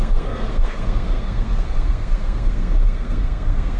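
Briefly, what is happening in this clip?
Rough ocean surf, waves breaking and washing, with gusty wind rumbling on the microphone.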